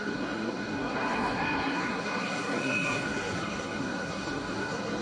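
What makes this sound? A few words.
machine whine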